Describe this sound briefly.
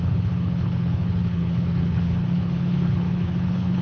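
Side-by-side UTV engine running as it drives along a trail.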